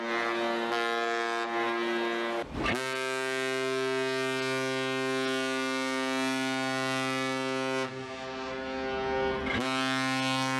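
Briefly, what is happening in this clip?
Great Lakes bulk freighters' ship horns sounding a series of long, steady blasts with short breaks between them.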